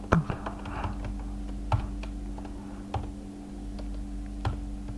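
Typing on a laptop keyboard: a scattered run of light key clicks, irregularly spaced, over a steady low hum.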